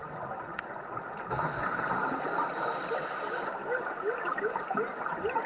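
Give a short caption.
Scuba divers breathing through regulators, picked up by an underwater camera: a steady gurgling rush of water and exhaust bubbles, with a few louder bursts of bubbles.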